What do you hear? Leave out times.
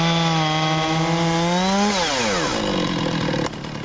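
Chainsaw running at high, steady revs while it cuts along a log in a guide frame.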